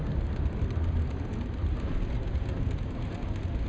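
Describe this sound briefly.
Large-scale garden-railroad freight train of loaded hopper cars rolling past: a steady, dense clatter of many wheels clicking over the track.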